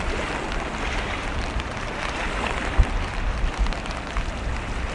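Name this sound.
wind and rain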